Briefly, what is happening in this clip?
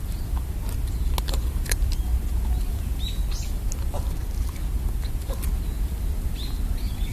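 A kitten crunching dry cat food, with scattered crisp crunches as it chews.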